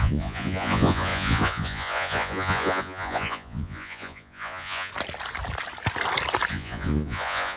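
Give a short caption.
Legs wading through shallow muddy water: irregular sloshing and small splashes, with a few heavier low thuds of feet pulling through the mud.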